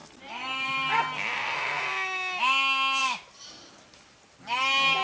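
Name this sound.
sheep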